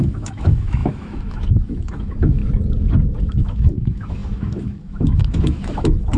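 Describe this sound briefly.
Wind buffeting the microphone over water lapping against the hull of a small boat, with many small clicks and knocks from hands working at a fishing hook and rig.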